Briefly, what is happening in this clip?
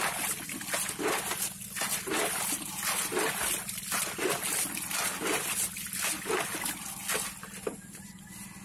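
Rainwater being bailed out of a small boat's flooded hull by hand with a scoop.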